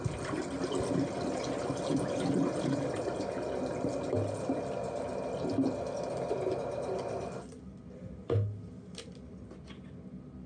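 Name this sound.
water tap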